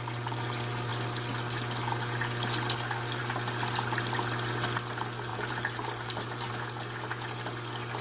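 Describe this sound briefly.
Electrolux LWI13 washing machine filling with water for its first rinse, water running into the tub over a steady low hum.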